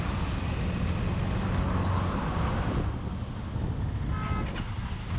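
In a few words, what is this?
motorcycle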